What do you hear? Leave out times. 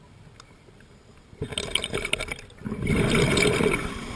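Scuba regulator exhaust.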